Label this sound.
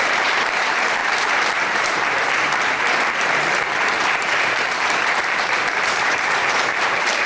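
audience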